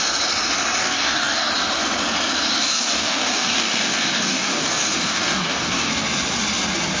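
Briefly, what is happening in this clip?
LNER A4 three-cylinder Pacific steam locomotive 60019 Bittern working hard at speed with its train, a loud continuous rush of exhaust and running noise as it approaches and passes close by.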